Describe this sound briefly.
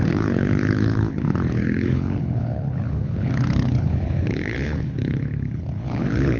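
Motocross dirt bikes racing past on a dirt track, their engines revving up and down continuously, with the pitch rising and falling as the riders work the throttle. Several engines overlap.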